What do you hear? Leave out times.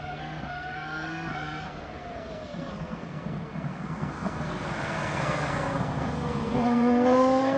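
Ferrari three-seater Formula 1 car's V10 engine lapping the circuit.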